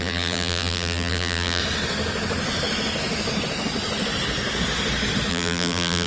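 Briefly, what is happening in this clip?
Narrow-gauge Ffestiniog Railway steam train approaching along an embankment.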